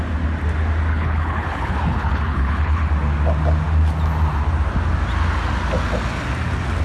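Road traffic passing on a busy city street: a loud, steady low rumble under a general street noise, with a low hum for about a second midway through.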